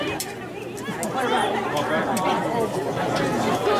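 Several people chatting at once, their voices overlapping into an indistinct babble with no clear words, among spectators at a soccer game.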